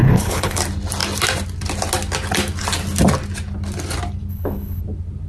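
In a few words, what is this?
foil wrapper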